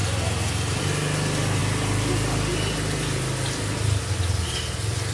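A motor running with a steady low hum, its pitch pattern shifting about a second in.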